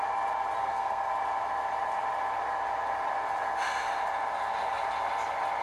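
Sound-equipped HO-scale diesel locomotive running steadily, its decoder playing the diesel engine sound through the model's small speaker, with a brief hiss about three and a half seconds in.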